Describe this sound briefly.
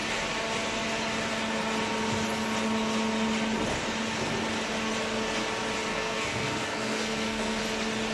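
Automatic horizontal hydraulic paper baler running, a steady mechanical drone with a sustained hum.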